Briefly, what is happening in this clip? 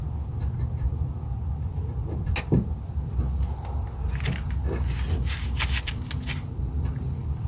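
Scattered clicks, taps and light rattles of lock rods, clips and a metal bracket being handled inside a 2012 Nissan Frontier's bare metal door shell.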